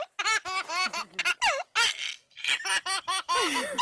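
A baby laughing hard in rapid, repeated bursts of high-pitched belly laughs, with short catches of breath between them.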